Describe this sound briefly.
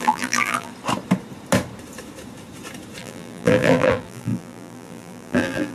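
Kitchen handling sounds: a run of clicks and clatters from plastic and stainless steel containers, lids and bowls as cooked broccoli is drained and packed away.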